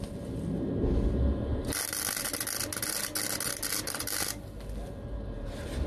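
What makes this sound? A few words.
welder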